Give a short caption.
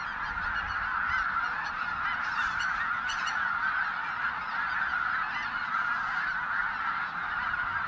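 A large flock of snow geese calling: a dense, continuous clamour of many overlapping honks.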